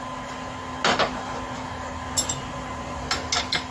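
Light metallic clicks and taps of a wrench and hex key on the clutch adjusting screw's jam nut as it is snugged up. Two clicks come about a second in, one more halfway through, and a quick run of three or four near the end.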